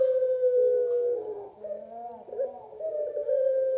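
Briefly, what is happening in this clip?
Collared dove of the long-voiced 'puter pelung' type cooing: long, drawn-out coos held at one steady pitch.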